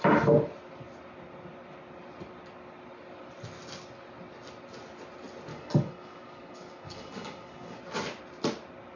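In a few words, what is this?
craft handling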